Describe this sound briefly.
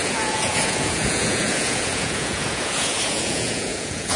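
Small waves breaking and washing up a sand-and-pebble shore, with wind buffeting the microphone.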